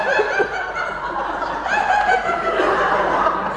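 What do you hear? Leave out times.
A roomful of people laughing together, many voices overlapping in short repeated peals.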